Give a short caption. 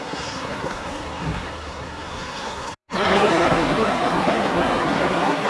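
Steady rushing of a mountain river's flowing water.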